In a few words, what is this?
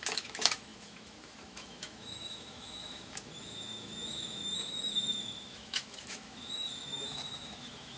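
electric screwdriver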